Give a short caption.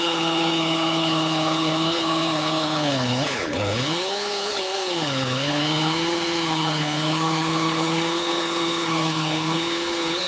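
Husqvarna 592XP two-stroke chainsaw running hard, as when cutting through wood.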